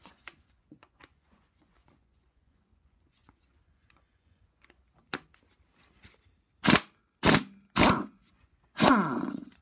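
Impact wrench on a crankshaft pulley bolt: light clicks of the socket being fitted, then three short blips about half a second apart and a longer burst near the end as the bolt is worked loose.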